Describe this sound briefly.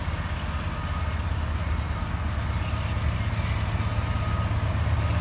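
Approaching CSX freight train's lead diesel-electric locomotives, a GE ES44AC (CSX class CM44AC) and a GE C44-9W (CW44AC), working under power, smoke at their stacks. Their deep steady engine rumble grows louder as they draw near.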